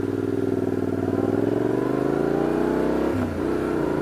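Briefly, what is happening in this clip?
Adventure motorcycle engine under way.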